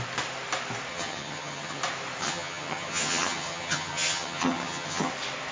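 Hands kneading a yeast bread dough in a plastic bowl: irregular soft knocks and thumps as the dough is pressed and the bowl shifts on the table, with two louder knocks about four and a half seconds in.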